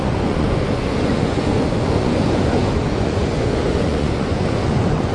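Rough surf breaking and churning over shoreline rocks: a steady rushing noise, with wind buffeting the action camera's microphone.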